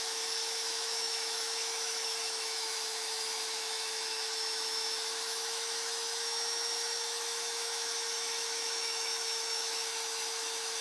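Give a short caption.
Electric power sander running continuously at a steady speed: a constant motor tone over a hiss, with no change in pitch or load.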